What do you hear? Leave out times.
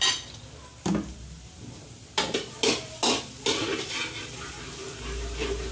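Minced garlic sizzling in hot oil in a metal wok while a metal ladle stirs it, clanking and scraping against the pan again and again.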